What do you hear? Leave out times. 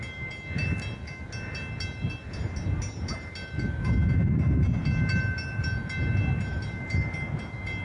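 Grade-crossing warning bells ringing in a fast, even rhythm as a Metra train approaches in the distance.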